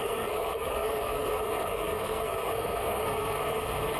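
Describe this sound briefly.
Steady rush of wind buffeting a bicycle-mounted camera, mixed with tyre and road noise from riding at speed on a road bike.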